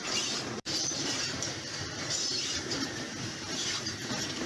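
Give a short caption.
Steam locomotive on the move, heard from inside its cab.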